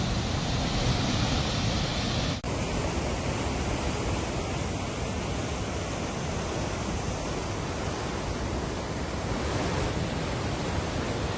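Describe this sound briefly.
Steady rush of large volumes of water pouring out of pump delivery pipes into a concrete outfall channel, from pumps run on trial at a lift-irrigation pump house.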